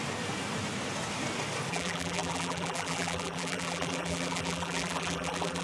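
Steady, dense din of a busy pachinko hall: a constant rush of steel balls and machine noise, with no single sound standing out.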